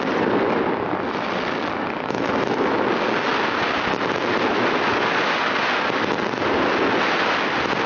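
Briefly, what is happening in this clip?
A fireworks salute going off in rapid succession: a dense, continuous stream of bangs and crackles.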